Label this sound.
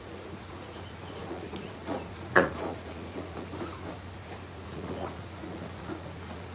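cricket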